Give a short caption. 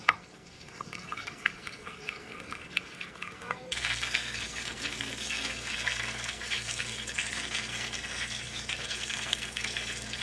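Pork belly sizzling on the wire rack of an air-fryer oven as it is basted, with the oven's fan humming steadily, heard in several short takes.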